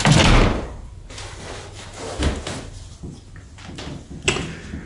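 A thump about half a second in, then quiet room tone with one sharp click near the end.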